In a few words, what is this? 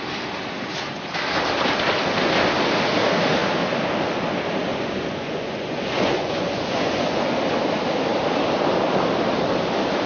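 surf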